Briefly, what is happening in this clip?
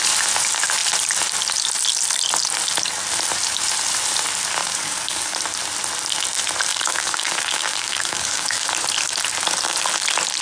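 Batter-coated ivy gourd (dondakaya) pieces deep-frying in hot oil in a metal kadai: a loud, crackling sizzle that starts suddenly as they go into the oil.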